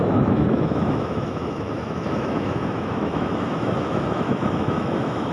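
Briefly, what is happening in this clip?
Steady noise of a moving road vehicle, engine and road rush together, with a constant high whine running through it.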